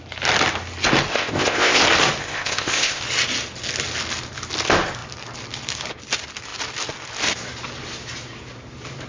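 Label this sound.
packaging rustle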